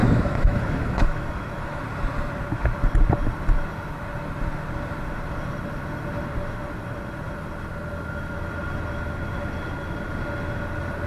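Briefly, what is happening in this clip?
Moped engine running steadily under way, with wind and road noise.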